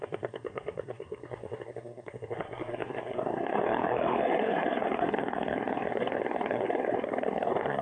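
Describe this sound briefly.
Paramotor trike's engine and propeller idling with a steady pulsing beat.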